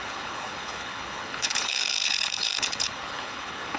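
Camera lens autofocus motor of a Nikkor 18-105 VR whirring as it refocuses, picked up close by the camera's built-in microphone: a few stuttering starts about one and a half seconds in, then a high buzz for about a second that cuts off suddenly.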